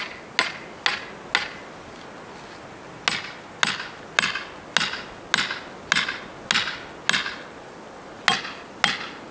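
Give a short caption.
Hatchet hammering wooden stakes into the ground.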